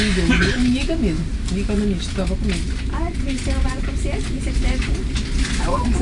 Brussels, North Station, train conversation